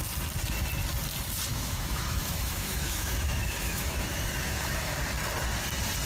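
Outdoor wind rumbling on the microphone, with a few light crackles and taps as bamboo chopsticks break into the charred skin of a fire-roasted fish.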